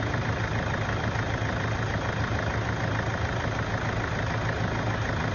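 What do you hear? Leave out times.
An engine running steadily at idle, a constant low hum under a wide even noise.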